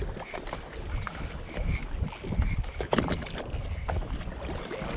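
Wind buffeting the microphone over choppy water lapping against a boat's hull, with scattered knocks and clicks.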